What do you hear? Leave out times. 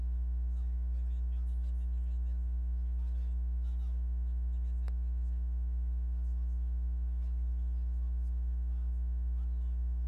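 Steady electrical mains hum with many overtones on the audio feed.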